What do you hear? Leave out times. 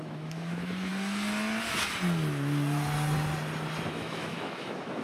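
Renault Clio rally car accelerating toward and past close by, its engine note climbing.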